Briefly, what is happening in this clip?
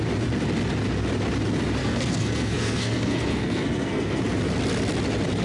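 Armoured military vehicles driving over sandy ground: a steady, deep engine drone with running-gear noise.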